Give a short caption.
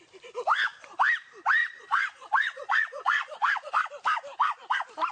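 Frogs calling.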